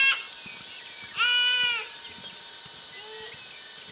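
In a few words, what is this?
goat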